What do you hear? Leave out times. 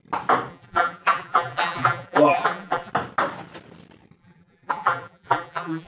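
Table tennis ball clicking back and forth off paddles and the table in quick rallies, in several runs of rapid clicks broken by short pauses between points.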